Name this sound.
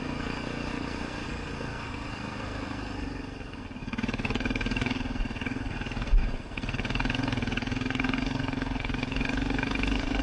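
motorcycle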